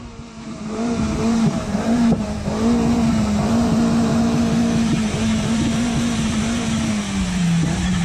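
Car engine held at high revs, its note wavering slightly, then dropping away as the revs fall near the end.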